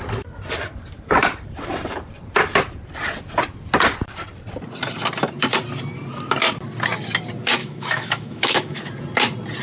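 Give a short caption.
Wooden boards knocking and clattering against each other as they are handled and stacked on a wooden table.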